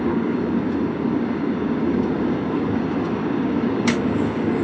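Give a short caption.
Steady low rumble of machinery running in the parked ambulance.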